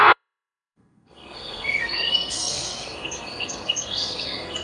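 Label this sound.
bird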